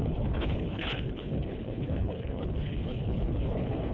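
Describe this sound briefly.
Mountain bike ridden fast down a dirt singletrack.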